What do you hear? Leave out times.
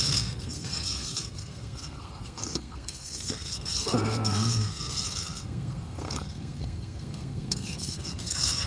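Eating from a metal camping cup: a utensil clinks and scrapes against the metal over and over, with mouth and sipping sounds.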